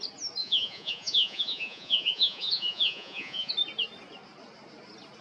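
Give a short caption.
Male Eurasian blackcap singing.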